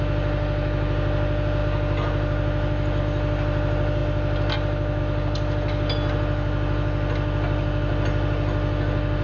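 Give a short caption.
Cat 279D3 compact track loader's diesel engine idling steadily, with a few faint clicks from hand tools on the backhoe mounting bracket.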